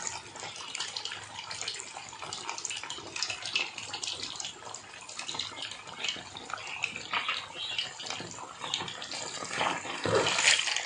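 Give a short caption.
Coated chicken wings deep-frying in hot oil in an aluminium kadai, sizzling and crackling steadily.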